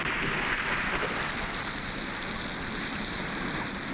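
Rain pouring steadily in a thunderstorm, with a low rumble of thunder underneath, slowly getting quieter.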